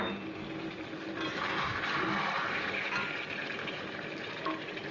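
Thick chicken and potato curry sizzling in its released oil as a spatula stirs it, at the kosha stage where the oil has separated from the meat. There is a click of the spatula against the pan at the start and a louder stretch of hissing from about a second and a half to three seconds in.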